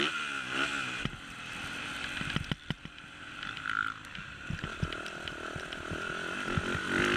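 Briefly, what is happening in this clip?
Motocross bike engine revving hard and easing off again and again as it accelerates and slows through the track's sections, with frequent knocks and clatter from the bike over rough, rutted ground.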